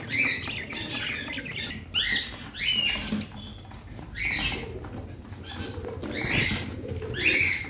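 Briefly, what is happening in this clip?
A flock of zebra finches calling, short nasal beeps overlapping in quick, uneven succession, with wings fluttering now and then.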